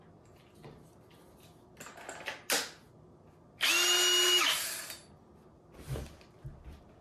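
Ridgid GEN5X brushless hammer drill (R86116): a battery pack clicks into the handle, then the trigger is pulled once. The brushless motor spins up and runs free for about a second with a steady whine, then winds down. A few light knocks of the drill being handled follow.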